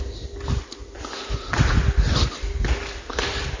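Footsteps walking on a hard tiled floor, heard as irregular dull thumps close to the microphone, over a faint steady hum.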